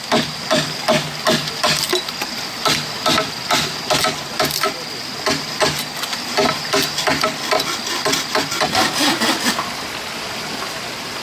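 Machete chopping into a green bamboo pole: a quick run of sharp knocks, about two to three a second, that stops a little before the end.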